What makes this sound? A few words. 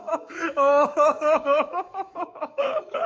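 pistol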